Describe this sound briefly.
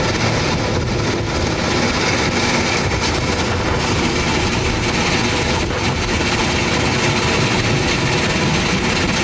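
Alluvial ore washing plant running: a steady, loud mechanical din of heavy machinery, with a diesel excavator and vibrating screens shaking and washing ore under water sprays.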